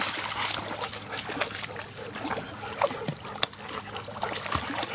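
Water sloshing and trickling as a golden retriever puppy wades through shallow lake water, with scattered small splashes.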